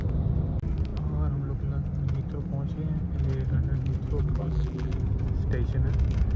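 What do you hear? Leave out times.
Inside a moving bus.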